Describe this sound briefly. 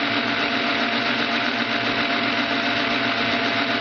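Axial Wraith 1/10-scale electric rock crawler's motor and geared drivetrain whining as the car drives over asphalt.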